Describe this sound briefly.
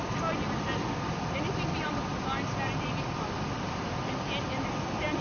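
Steady street traffic noise, with faint voices in the background.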